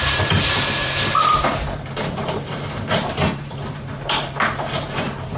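Scattered light clicks and taps from an Amazon parrot moving about its cage perches, with a faint brief whistle-like note about a second in.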